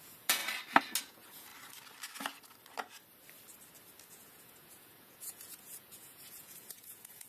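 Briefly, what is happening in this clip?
Packaging and small parts being handled.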